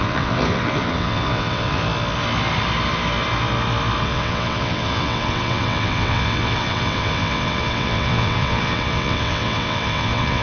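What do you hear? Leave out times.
Automatic towel edge-sewing machine running, its two industrial four-thread overlock sewing heads stitching the long edges of a blue microfiber towel strip. It makes a steady high-speed machine whir with faint high whining tones.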